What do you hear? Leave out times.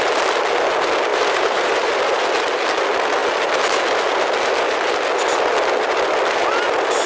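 Steady rushing noise of wind and road traffic on the microphone of a camera carried along a road on a moving two-wheeler.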